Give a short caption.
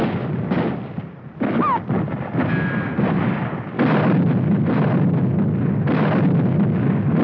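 Battle sounds of artillery and gunfire.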